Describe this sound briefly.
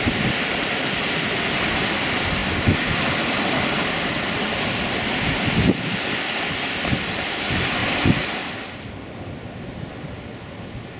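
Sea surf and wind: a steady rush of waves with wind buffeting the microphone in low thumps.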